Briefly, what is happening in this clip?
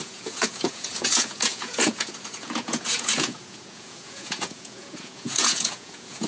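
Five-week-old rough collie puppies playing.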